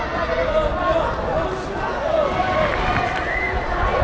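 Arena crowd: a steady murmur of many voices, with individual calls faintly rising over it.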